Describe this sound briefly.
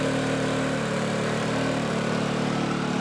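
Honda EU2000i Companion inverter generator's small single-cylinder four-stroke engine running steadily.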